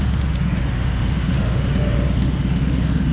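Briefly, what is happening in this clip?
Motorcycle engine running at low speed as the bike rolls slowly: a steady low rumble with a fast, even firing pulse.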